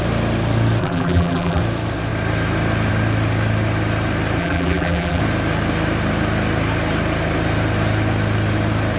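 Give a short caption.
Briggs & Stratton 24 hp Intek V-twin engine running steadily on a zero-turn mower while it mows grass.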